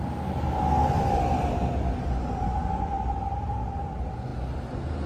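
Road traffic rumbling, with one long, slightly wavering high tone over it for about four seconds.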